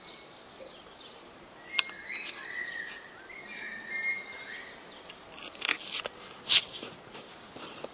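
Small birds chirping in quick series of short high notes over faint outdoor background noise, with a few sharp clicks, the loudest about six and a half seconds in.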